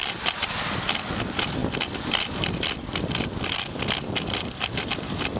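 Dog scooter handlebar vibration shaking the handlebar-mounted camera while rolling along: a loud, steady noise with frequent irregular clicks and rattles.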